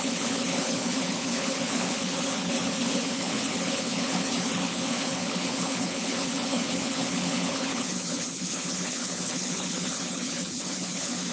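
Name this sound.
spray gun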